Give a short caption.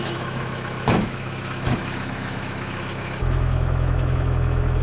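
1.6-litre turbodiesel engine of a Mk1 VW Rabbit running at idle.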